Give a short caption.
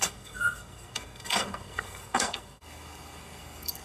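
A few sharp clicks and clunks of hand tools and metal parts being handled while a lawnmower engine is taken apart.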